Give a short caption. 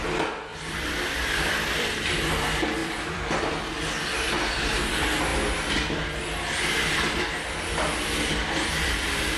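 Small remote-controlled combat robots' electric motors whining, rising and falling in pitch again and again over a steady hum, with a few sharp knocks of robots striking each other or the arena walls.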